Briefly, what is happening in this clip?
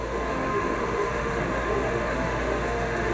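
Draft inducer motor of a Maytag (Nordyne) single-stage high-efficiency gas furnace running steadily during start-up, pulling the draft that closes the pressure switches before ignition.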